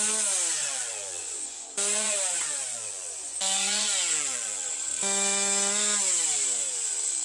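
Gasoline chainsaw cutting the ends of log rafters, in four short cut-together stretches. Each stretch starts with the engine at high revs, then its pitch slides steadily down.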